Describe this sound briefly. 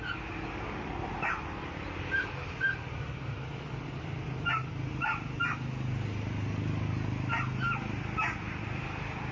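A dog barking in short, scattered barks.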